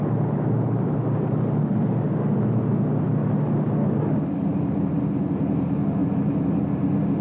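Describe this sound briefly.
Patrol boat's diesel engines running under way at speed, a steady low drone over the rush of water.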